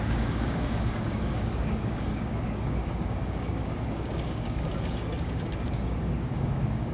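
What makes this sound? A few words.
road traffic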